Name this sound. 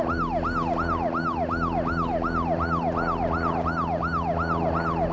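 police siren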